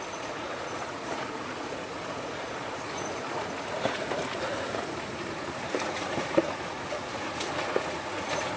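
Shallow mountain stream running over rocks, a steady rush of water, with scattered sharp clicks and knocks.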